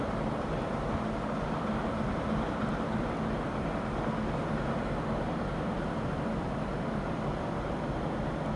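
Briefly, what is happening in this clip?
DR1A diesel multiple unit's diesel engine running steadily, a low hum over a constant rumble.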